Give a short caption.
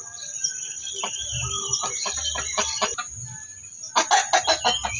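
Roosters and hens calling.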